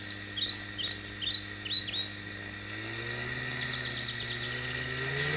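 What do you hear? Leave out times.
Rotax 582 two-stroke engine of a microlight trike running steadily.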